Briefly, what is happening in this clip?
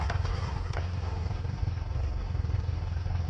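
Off-road vehicle's engine idling steadily, heard from beneath the vehicle, with scattered sharp cracks and crunches as its tyres roll over and crush things on the icy pavement.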